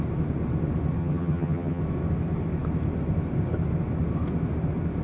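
Steady low engine hum with a rumble underneath, unchanging throughout.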